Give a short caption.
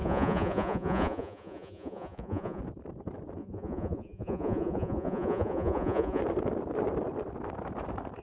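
Wind buffeting the microphone in gusts, with footsteps on beach sand.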